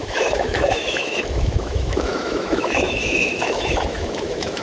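Shallow creek water splashing and sloshing close by, with scattered small clicks and two brief high chirps, about a second in and about three seconds in.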